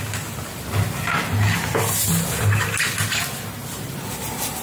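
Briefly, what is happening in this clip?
Plastic router housing being handled and pressed into place on a bench: a run of clicks and knocks.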